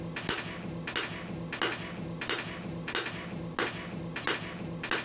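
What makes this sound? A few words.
blacksmith hammer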